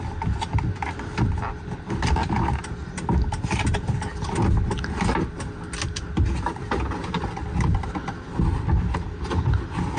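Plastic instrument cluster of a 2003 Ford F-150 being worked back into the dash by hand: irregular clicks, taps and knocks of hard plastic against plastic, scattered through the whole stretch.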